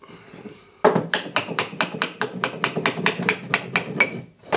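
Small hammer tapping rapidly on the corner of a hardwood picture frame, about five light even knocks a second for a few seconds. Then two harder single knocks near the end.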